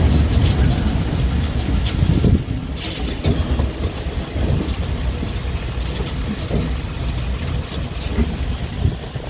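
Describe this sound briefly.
Outdoor city ambience.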